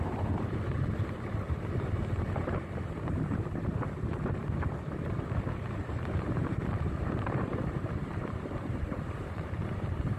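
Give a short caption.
Motorcycle engine running steadily while riding.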